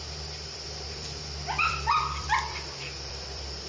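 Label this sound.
dog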